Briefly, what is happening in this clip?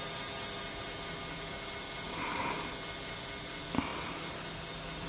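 Leaf 12-inch 24V 250W brushless gearless rear hub motor running under its controller, giving a steady high-pitched electric whine with a faint hum beneath.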